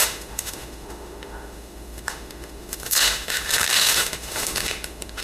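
Knife cutting through an onion: a few separate, irregularly spaced cuts, the longest and loudest about four seconds in.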